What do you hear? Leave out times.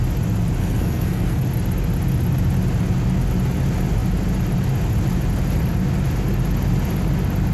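1954 Ford Crestline driving at highway speed, heard from inside the cabin: a steady low engine and road rumble.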